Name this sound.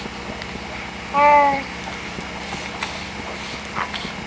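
baby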